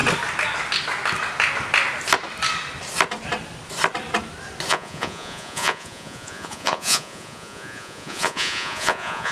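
Chef's knife chopping tomatoes on a wooden cutting board. Each stroke ends in a sharp knock of the blade on the board, about a dozen at an uneven pace of one or two a second.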